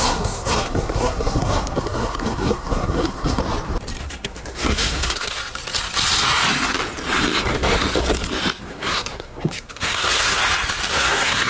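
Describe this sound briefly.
Bites into soft, powdery freezer frost, crunching in quick crackly runs one mouthful after another.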